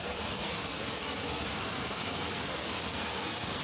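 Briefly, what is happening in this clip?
Steady hiss of running water.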